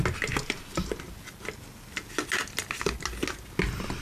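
Light plastic clicks and rustling as parts of a self-watering plant pot are handled and fitted together, with a few sharper clicks about two and a half seconds in and near the end.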